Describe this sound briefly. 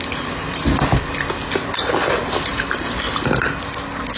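Close-up eating sounds of braised beef bone marrow: irregular wet mouth smacks and clicks as the marrow is sucked and chewed from the bone, with a small metal spoon tapping and scraping against bone and plate. A faint steady hum runs underneath.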